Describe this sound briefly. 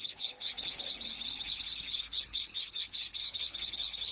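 Nestling birds chirping continuously: a dense, high-pitched chatter of rapid calls that never lets up.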